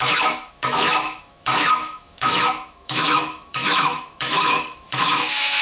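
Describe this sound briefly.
A steel rod being abraded.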